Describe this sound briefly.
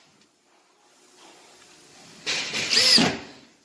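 Cordless drill driving screws through a wooden back panel into a furniture rail.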